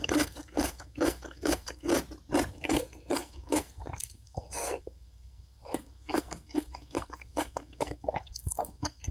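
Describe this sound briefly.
A person chewing crunchy food close to the microphone.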